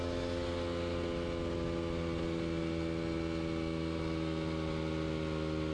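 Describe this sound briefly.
Super Pocket Bike X7's small two-stroke engine running while ridden, at a mostly steady pitch.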